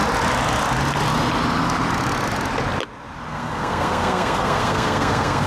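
Cars driving past on a wet road: steady engine noise and tyre hiss. About two and a half seconds in there is a sharp click, the sound drops off abruptly, and then it builds back up.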